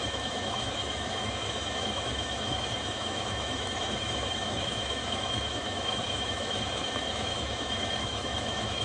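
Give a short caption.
Electric stand mixer running steadily, its flat beater turning through cake batter of eggs beaten into creamed butter and sugar in a steel bowl; a motor whine with a steady high tone.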